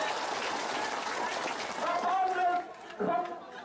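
A seated crowd applauding for about two seconds, then a man's voice over a microphone speaking again, with a short pause near the end.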